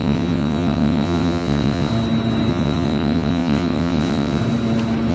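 Industrial plastic-processing machine running steadily: a constant hum with a thin high-pitched whine above it.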